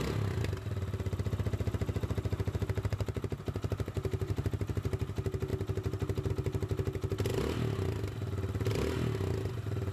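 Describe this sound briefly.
Motorcycle engine running with a plastic oil jug fitted over the muffler outlet, a homemade trick meant to make the exhaust sound like a KTM Duke.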